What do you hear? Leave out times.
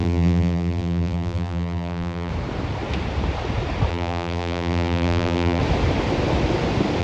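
Ocean surf breaking on a rocky shore: a steady, loud wash of crashing water that swells and eases as the waves come in.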